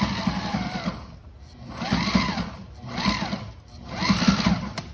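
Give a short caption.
Electric sewing machine stitching a binding and reinforcement patch onto marine fabric. It runs in stop-start spurts, the motor speeding up and slowing down.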